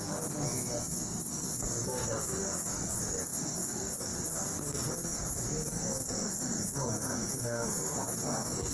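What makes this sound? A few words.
insects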